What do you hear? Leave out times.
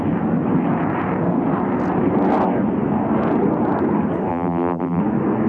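Loud, steady jet noise from the twin turbofan engines of an F/A-18 Hornet flying low past.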